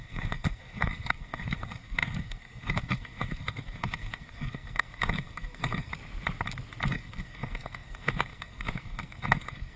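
A horse cantering across grass, its hoofbeats and the rattle of its tack coming as a rhythmic run of thumps and knocks, with wind on the microphone.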